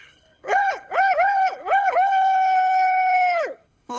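A voice crowing like a rooster, cock-a-doodle-doo, as a wake-up call: four short notes, then one long held note that drops away at the end.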